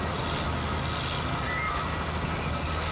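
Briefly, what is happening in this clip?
Firefighting helicopter flying over, its rotor and engine running steadily.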